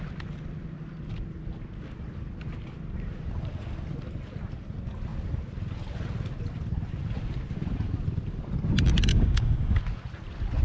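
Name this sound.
wind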